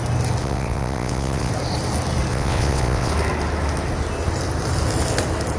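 T-bone steak sizzling over glowing charcoal briquettes on a mini grill: a steady soft hiss with a few faint crackles, over a low steady hum.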